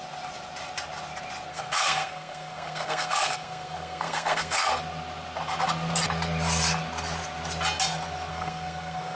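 A pointed scriber scratching marking lines on painted sheet steel, drawn along a steel ruler: a handful of short scrapes, the sharpest about two seconds in, over a faint steady hum.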